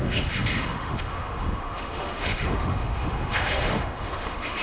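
Wind buffeting the microphone on an open boat at sea, a steady low rumble, with short high squeaky sounds coming and going every second or so.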